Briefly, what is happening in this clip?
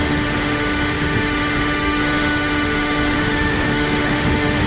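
Model airplane's motor and propeller heard from on board in flight: a steady whine made of several tones over a rushing hiss.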